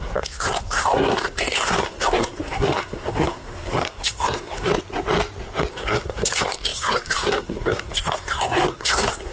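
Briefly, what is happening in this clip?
Soft, powdery white ice being bitten and chewed close to the microphone.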